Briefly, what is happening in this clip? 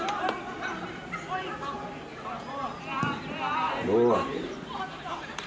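Men's voices shouting and calling to each other during a football match, overlapping and unclear.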